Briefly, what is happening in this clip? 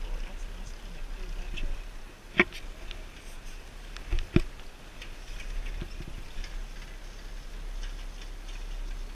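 Steady low wind rumble on the microphone of a rider on a moving chairlift.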